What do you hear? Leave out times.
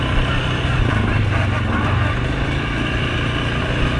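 A Suzuki King Quad 750 ATV's single-cylinder four-stroke engine running while riding.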